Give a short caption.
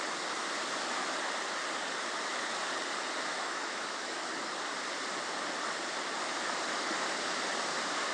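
Small Mediterranean waves breaking and washing in the shallows.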